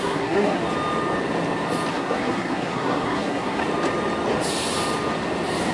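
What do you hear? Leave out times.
CCC Amrep front-loader garbage truck working its hydraulic forks and arms, dumping and lowering a steel dumpster: steady hydraulic whine over the running engine, with metal clanks and squeals from the bin and arms.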